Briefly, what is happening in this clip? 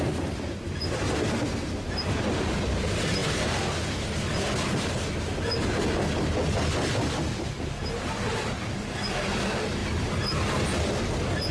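CSX rapid-discharge coal hopper cars rolling past: a loud, steady rumble of steel wheels on rail with a repeating clatter as the wheelsets pass over the rail joints.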